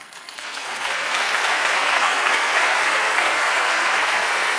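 Large seated audience applauding, swelling over the first second and then holding steady.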